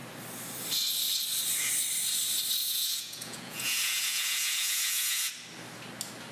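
Compressed-air blow gun blasting twice, each a loud hiss lasting about two seconds, aimed into a Harley-Davidson Twin Cam cylinder head to clear chips from the freshly machined compression-release hole. A steady shop hum runs underneath.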